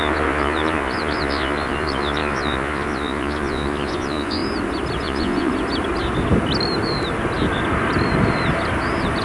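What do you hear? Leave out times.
Steady rumble of an Airbus A320neo's Pratt & Whitney geared turbofan engines at taxi power, with small birds chirping and trilling over it throughout.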